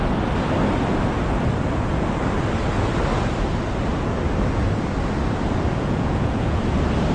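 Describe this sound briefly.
Steady wind buffeting the microphone over the wash of surf on the shore.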